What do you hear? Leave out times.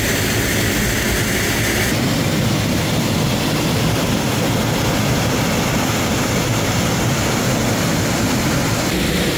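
Small waterfall pouring into a rocky plunge pool, heard up close: a loud, steady rush of falling and churning water. Its tone shifts abruptly a few times.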